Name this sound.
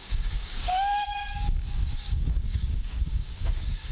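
steam whistle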